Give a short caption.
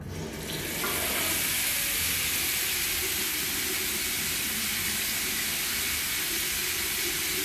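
Water pours from a fuel-pump-nozzle spout into a stainless steel sink bowl, making a steady splashing hiss.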